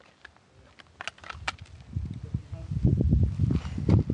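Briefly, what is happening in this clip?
Pistol dry-firing on an empty chamber.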